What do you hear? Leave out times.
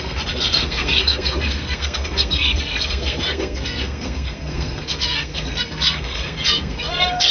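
A flock of aviary finches, zebra finches among them, calling in quick repeated chirps that come in waves. Wing flutters and a steady low rumble run beneath.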